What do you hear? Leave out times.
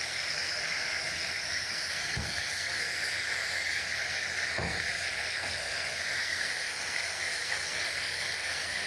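Sandblast gun blasting abrasive grit against a rusty metal sign base: a loud, steady hiss of air and grit that does not let up.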